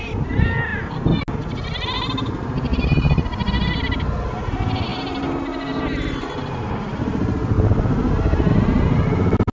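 Indistinct distant shouts and calls of children and onlookers across an open playing field, rising and falling over a steady background murmur, with a brief break just before the end.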